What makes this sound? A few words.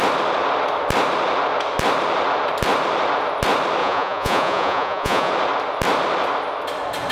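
pistol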